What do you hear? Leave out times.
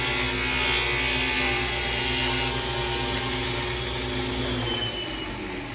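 Table saw running and ripping a thin plywood sheet.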